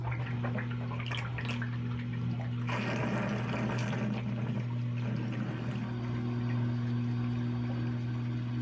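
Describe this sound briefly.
Water draining from a washing machine's drain hose into a black rubber bag in a utility sink, over a steady pump hum.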